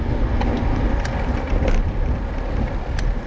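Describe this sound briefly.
Wind buffeting the microphone of a handlebar camera on a road bike being ridden, a steady low rumble of noise.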